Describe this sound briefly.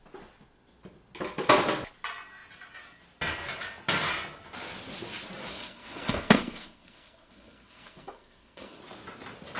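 Flat-pack desk being unpacked: cardboard and foam packing scraping and rustling in irregular bursts, with clinks and knocks of the metal desk parts.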